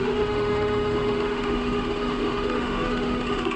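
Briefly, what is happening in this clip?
Petrol engine running steadily under the hood, with a fast, even ticking knock over its steady hum.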